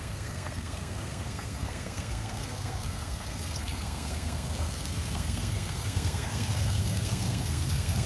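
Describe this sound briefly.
Water splashing and trickling from a tiered stone fountain into its basin.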